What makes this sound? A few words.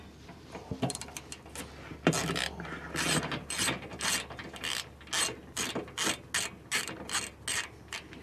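ratchet wrench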